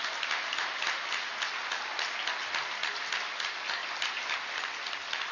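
A large audience applauding: dense, steady clapping from many hands in a big hall.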